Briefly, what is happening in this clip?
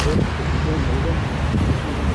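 Golf iron shot.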